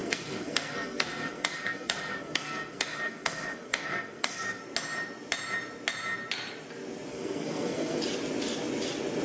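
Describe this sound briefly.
Hand hammer striking hot steel on an anvil, the anvil ringing after the blows, while forge-welding the folded eye of a bearded axe.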